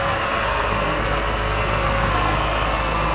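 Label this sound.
boat engine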